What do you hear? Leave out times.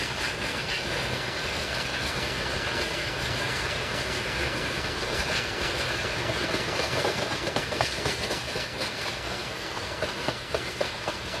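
Freight train of coal-laden open gondola wagons rolling past, with a steady rumble of wheels on rail and repeated clusters of clattering knocks as the wheel sets pass over rail joints.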